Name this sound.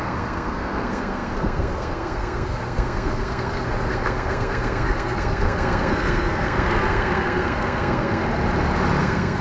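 washing machine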